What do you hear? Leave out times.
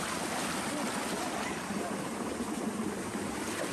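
Shallow rocky mountain stream running over stones.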